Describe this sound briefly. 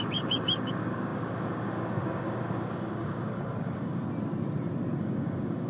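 Steady hum of an engine running at the drilling rig.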